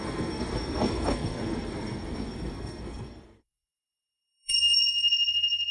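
Train running along a railway line, a steady rumble with some clatter, fading out about three seconds in. A second later a single high chime strikes and rings, slowly dying away.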